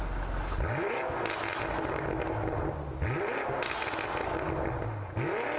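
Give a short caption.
BMW M5 F90's twin-turbo V8 revved through an Fi Exhaust valvetronic catback.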